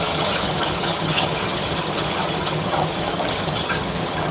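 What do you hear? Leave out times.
Battered whiting pieces frying in hot oil: a steady sizzle.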